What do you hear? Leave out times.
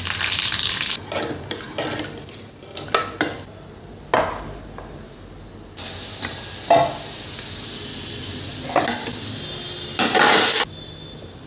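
Seeds sizzling and crackling in hot oil in a small steel tadka ladle, in uneven bursts. Later there is a steady hiss with sharp clinks and scrapes of stainless-steel cookware as steamed idlis are lifted from an idli plate.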